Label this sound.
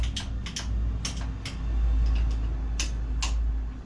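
bike repair tools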